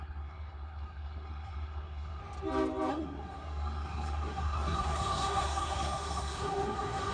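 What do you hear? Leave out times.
A Union Pacific freight locomotive sounds its horn, a chord of several steady tones, as it approaches and passes.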